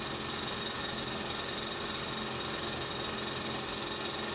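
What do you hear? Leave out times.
Dental drill running with a steady high whine over a hiss.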